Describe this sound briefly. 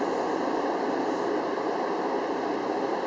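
Metro-North M8 electric multiple-unit train standing at a station platform, giving off a steady, even noise from its equipment that slowly gets a little quieter.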